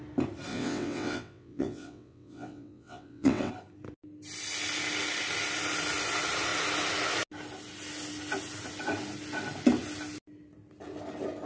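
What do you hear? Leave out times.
A spatula stirring and scraping in a nonstick frying pan while food sizzles in hot oil.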